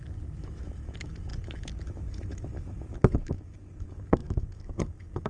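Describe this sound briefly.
Handling noise on a body-worn camera: a sleeve brushing over the microphone as a low rumble.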